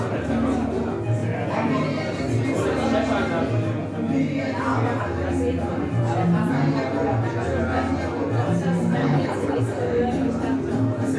the city, the country & me: february 11, 2010
Berlin, Deutschland, 11 February 2011